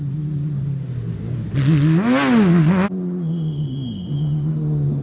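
Off-road racing buggy engine running at speed on a dirt track. About two seconds in it revs up hard and falls back, then cuts off sharply to a lower steady note.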